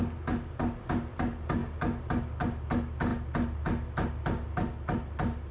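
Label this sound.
hammer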